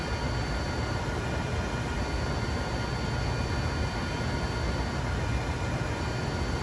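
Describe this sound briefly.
Steady rushing noise of server and cooling fans in a data center, with a few faint steady whines above it.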